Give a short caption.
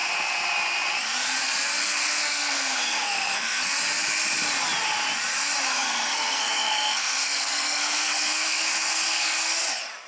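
Makita UC4051A 16-inch corded electric chainsaw with a 14.5-amp motor, cutting under load through a pine log about 14 to 15 inches thick. Its motor pitch wavers and sags as the chain bites.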